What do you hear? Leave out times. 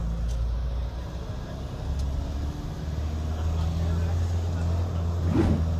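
Low, steady engine drone and road noise heard inside a moving bus cabin.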